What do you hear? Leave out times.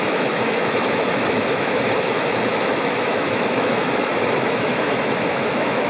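Big Creek's rushing water.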